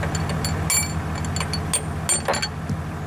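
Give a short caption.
Tree-felling machine's saw head and engine working hard as it cuts through and fells a standing pine: loud, dense mechanical noise with steady whining tones that shift in pitch.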